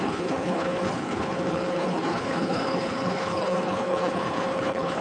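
Steady electrical hum and cooling-fan noise of a Miller Syncrowave 250 welding machine running, just switched on and not yet striking an arc.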